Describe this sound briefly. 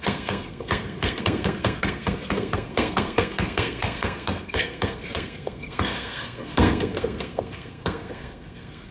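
Thinly padded leather bag mitts (Rival RB5) punching a hanging heavy bag.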